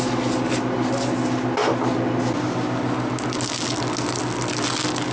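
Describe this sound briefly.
A machine running with a steady hum.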